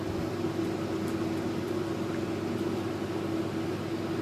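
Ceiling fan running: a steady hum with one constant tone over a soft rush of air.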